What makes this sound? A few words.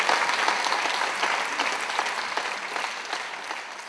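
audience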